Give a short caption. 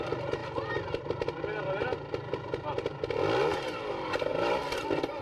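Two-stroke trials motorcycle engine running at low revs, with short bursts of throttle as the bike is balanced and hopped over rocks, over people talking.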